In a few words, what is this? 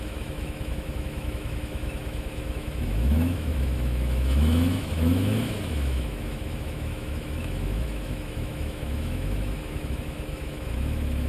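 car engine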